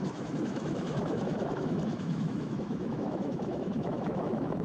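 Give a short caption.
Bell UH-1 (Huey)-type turbine helicopter with a two-bladed main rotor, running loud and steady close by with a constant low drone.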